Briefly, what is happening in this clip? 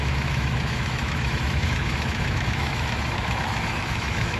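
Allis-Chalmers 175 tractor engine running at low speed as the tractor drives down the trailer's loading ramps onto the pavement.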